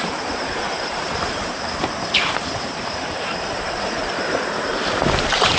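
Creek water running steadily. About five seconds in, a hooked wild brown trout starts splashing and thrashing at the surface, and the splashing grows louder.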